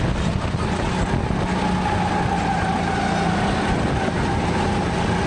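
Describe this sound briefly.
Racing kart engine running hard, its pitch rising and falling as it accelerates out of corners and eases off into them.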